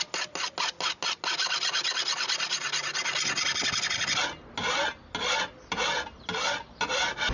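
Flat hand file rasping across the edge of a steel shovel blade in quick back-and-forth strokes, sharpening it. The strokes run together into a continuous rasp for a few seconds midway, then come separately again.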